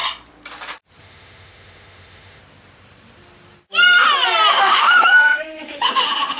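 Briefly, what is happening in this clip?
Dishes and a spoon clinking during a meal.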